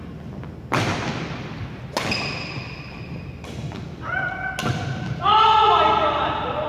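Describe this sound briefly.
Badminton rally.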